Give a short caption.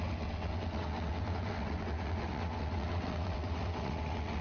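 Two EMD diesel-electric locomotives, a GT26CW-2 with a 16-cylinder EMD 645 engine and a G26CW-2, running steadily as they haul a passenger train past, with the train's wheels rolling on the rails. A deep, continuous engine rumble carries through.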